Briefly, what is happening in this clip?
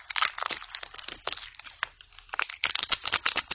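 Dense crinkling and crackling of a Kinder Joy egg's foil wrapper being picked at and peeled open by hand.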